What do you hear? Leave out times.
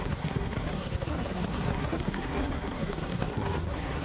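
Camera drone's motors and propellers humming steadily in flight, with wind rushing over its microphone.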